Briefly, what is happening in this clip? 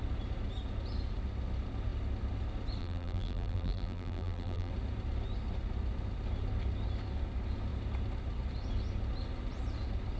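Classic car's engine revving hard as it climbs the hill toward the microphone.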